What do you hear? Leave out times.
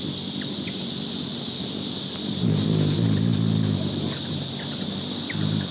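Hummingbird's wings humming in three short bouts as it flutters at a feeder.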